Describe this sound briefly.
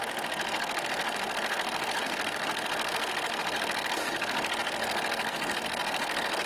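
Barudan multi-needle commercial embroidery machine running, stitching lettering onto a hooped shirt: a steady, rapid mechanical chatter of needle strokes.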